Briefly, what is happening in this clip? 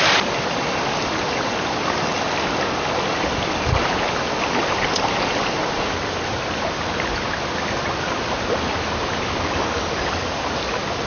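River water rushing over shallow riffles, a steady rushing hiss.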